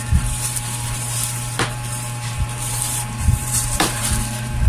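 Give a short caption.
Tape being pulled off a roll and wrapped around a wire rod's handle while a plastic bag crinkles, in recurring crackly bursts.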